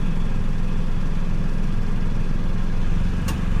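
Steady low hum of the Toyota Raize's 1.0-litre turbo three-cylinder engine idling, heard from inside the cabin, with a faint click about three and a half seconds in.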